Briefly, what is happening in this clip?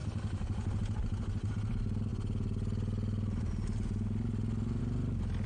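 Yamaha 125ZR ('Ysuku') two-stroke motorcycle with an X1R exhaust, running along at a fairly steady throttle.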